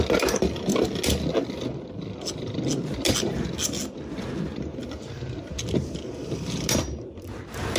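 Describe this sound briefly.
Two Beyblade Burst spinning tops whirring and scraping around a plastic stadium, knocking together with sharp clacks several times.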